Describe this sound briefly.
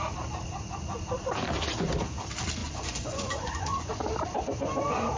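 Domestic hens clucking softly on and off.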